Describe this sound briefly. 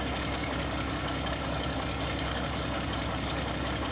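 Mack six-cylinder turbo diesel engine of a dump truck idling steadily just after starting.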